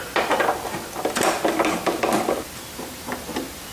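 A small screwdriver working the taillight's mounting screws and the light being handled: a string of light, irregular clicks and taps, sparser near the end.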